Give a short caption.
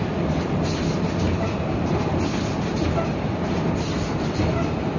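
Full automatic rigid box wrapping machine running: a steady mechanical clatter.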